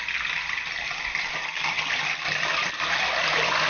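Potato chip slices deep-frying in a kadhai of hot oil, sizzling harder and growing louder as a few drops of salt water hit the oil.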